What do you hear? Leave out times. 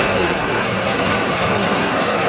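Mill steam engine being turned over by its small barring engine, a steady loud mechanical running noise that starts suddenly.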